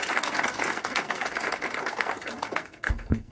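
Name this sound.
applause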